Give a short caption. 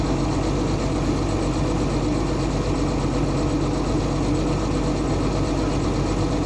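Caterpillar hydraulic excavator's diesel engine running at close range.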